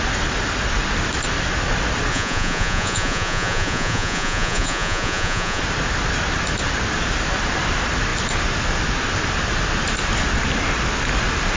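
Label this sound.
computer mouse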